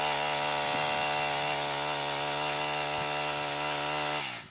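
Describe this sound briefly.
Brush cutter engine running at high, steady revs while driving a tiller attachment through soil.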